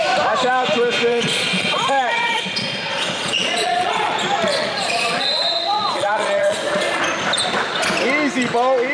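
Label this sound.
shoe squeak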